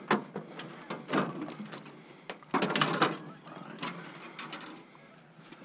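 Clanks and rattles of scrap metal from a torn-down air conditioner being handled, with scattered knocks and a louder rattling clatter about two and a half seconds in.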